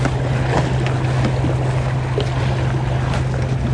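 Steady low drone of a distant engine, with scattered faint ticks of small waves lapping on concrete breakwater blocks.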